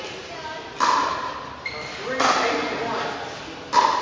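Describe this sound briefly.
Pickleball rally.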